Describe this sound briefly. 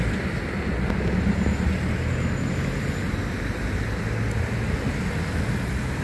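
Rail multi-purpose vehicle (MPV) moving away along the track, its engine running low and steady and slowly fading.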